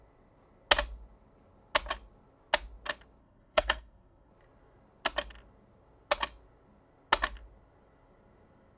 Sound effects > Objects / House appliances
MECHClik-Blue Snowball Microphone, CU Button, Rectangular, Press Nicholas Judy TDC
A rectangular button being pressed.
Blue-Snowball, button, Blue-brand, rectangular, press, foley